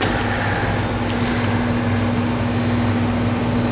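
Steady low electrical hum with a few fixed tones over a faint even hiss, and one light click just after the start.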